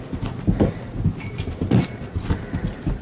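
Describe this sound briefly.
A dog's paws scrabbling and thumping on the floor as it runs in tight circles chasing its own leash: irregular taps and knocks, a few sharper ones.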